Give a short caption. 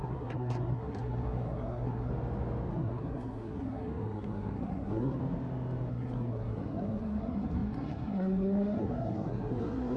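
Porsche 991 GT3's naturally aspirated flat-six engine heard from inside the cabin on track, its pitch rising and falling with throttle and gear changes.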